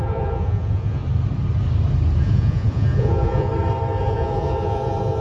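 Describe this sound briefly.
Norfolk Southern freight locomotive's multi-chime air horn sounding for a grade crossing.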